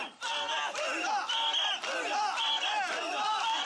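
A crowd of mikoshi bearers shouting a chant together as they carry the portable shrine, many voices overlapping without a break.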